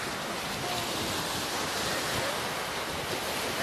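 Small waves breaking and washing up a sandy beach, a steady rush of surf, with wind buffeting the microphone.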